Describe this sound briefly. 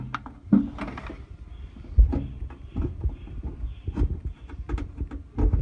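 Irregular clicks, knocks and rustling from handling the equipment and the camera.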